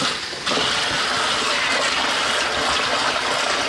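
Tap water running steadily into a bowl of bulgur being rinsed, starting about half a second in.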